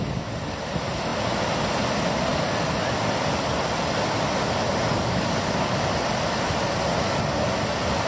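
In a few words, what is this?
rushing noise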